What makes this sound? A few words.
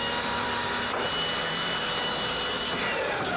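hum and clinks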